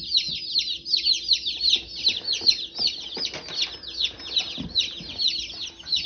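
A box of day-old chicks peeping nonstop: many high, down-slurred peeps overlapping, several each second.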